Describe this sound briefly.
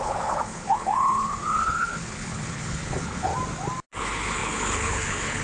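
Motorcycles and cars passing on a wet road, their engines and tyre hiss making a steady low noise.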